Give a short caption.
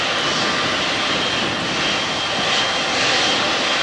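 Boeing 777-200F freighter's GE90 turbofans running at taxi power.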